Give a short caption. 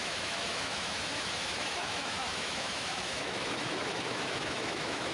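Waterfall and its stream rushing: a steady wash of falling water.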